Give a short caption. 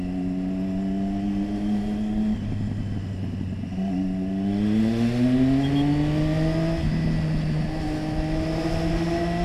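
Triumph Street Triple 675R's 675 cc inline-three engine running at steady mid revs under way.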